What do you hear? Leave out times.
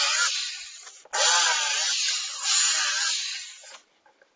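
Power tools working a plywood box.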